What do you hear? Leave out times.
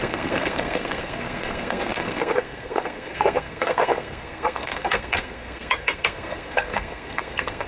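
Ramen cooking at a camp stove.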